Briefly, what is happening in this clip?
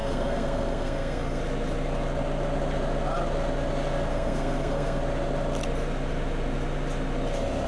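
Mercedes-Benz Citaro G C2 articulated bus idling at a standstill: a steady engine hum with a steady whine over it.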